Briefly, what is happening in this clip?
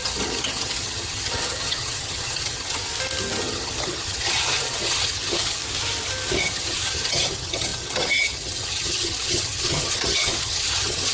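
Fried rice with egg and carrot sizzling in an oiled wok while a metal spatula stirs and tosses it: a steady sizzle broken by many irregular clicks and scrapes of the spatula against the wok.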